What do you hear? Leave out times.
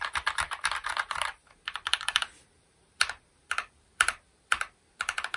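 Kemove Snowfox 61 mechanical keyboard with lubed and filmed Banana Split linear switches being typed on: fast runs of keystrokes broken by short pauses.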